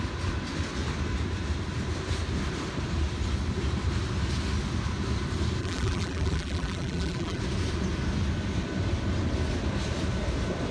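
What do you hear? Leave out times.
BNSF freight train passing through a grade crossing: a string of boxcars, tank cars and covered hoppers rolls by with a steady rumble, its wheels clicking over the rail joints.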